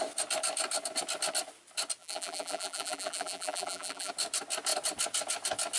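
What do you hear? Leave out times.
Socket ratchet clicking rapidly and evenly as it runs the front axle bolt of a Kawasaki Z1000 in to take up the slack.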